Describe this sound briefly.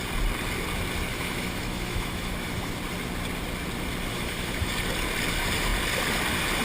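Small waves washing and swirling around shoreline rocks.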